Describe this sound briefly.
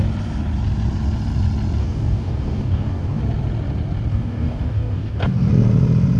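Diesel engine of a loaded Condor dump truck running and pulling away under load.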